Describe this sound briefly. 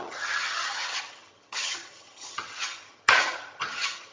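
Steel drywall taping knife scraping wet joint compound over paper tape on a drywall seam, pressing the mud behind the tape.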